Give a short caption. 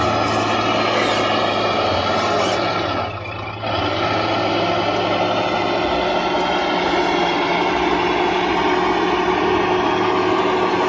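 Radio-controlled model construction vehicle running with a steady mechanical whine and hum.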